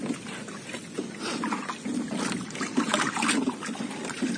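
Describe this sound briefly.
Seawater lapping and splashing against the hull and bamboo outrigger of a drifting outrigger boat, in irregular small splashes.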